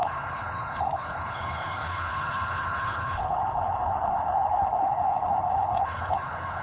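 Small electric gear motors of remote-control toy construction vehicles whirring as the excavator swings its boom and the wheel loader drives. The whir changes several times with short clicks as the motors start and stop.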